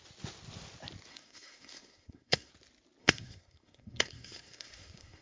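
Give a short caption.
A machete chopping banana trunks into pieces: about eight sharp single blows at irregular intervals.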